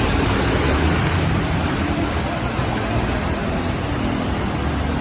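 Steady rushing noise of heavy rain and fast-flowing floodwater on a flooded street.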